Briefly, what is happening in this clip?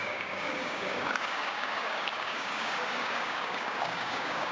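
Ice hockey rink sounds: skates scraping on the ice, sharp clacks of sticks and puck, and players' voices calling out.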